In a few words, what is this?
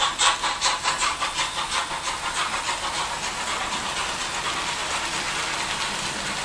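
model locomotive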